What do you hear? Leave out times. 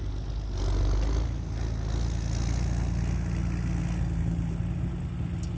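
Tractor engine running steadily while pulling a plough through the field.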